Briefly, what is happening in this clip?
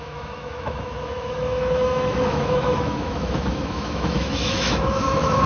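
RBS electric commuter train approaching and passing close beneath, its steady electric drive whine growing louder as it nears. Rapid wheel clatter on the rails joins in as the cars go by underneath.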